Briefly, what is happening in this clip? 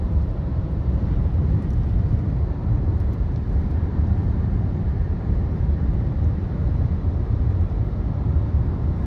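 Steady low rumble of a car driving on a paved highway, heard inside the cabin: road and engine noise with no breaks.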